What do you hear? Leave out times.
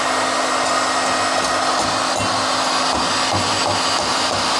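Heat gun blowing steadily with a faint hum, warming a Lambretta fan housing so that the pressed-in bearing loosens and drops out.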